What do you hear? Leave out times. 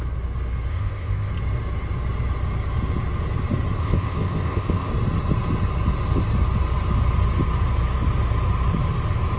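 Western Star semi truck's diesel engine running, heard inside the cab as a steady low rumble, with a steady higher whine that slowly grows louder.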